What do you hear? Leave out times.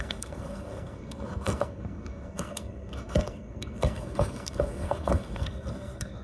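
Scissors snipping through the stitching of a boot's worn heel lining.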